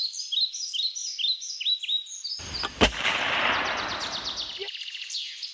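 Birdsong of repeated down-slurred chirps, about two a second. About two and a half seconds in, a rush of noise with a single sharp shot in it runs for about two seconds and stops abruptly. A fast bird trill follows, then the sound cuts off suddenly.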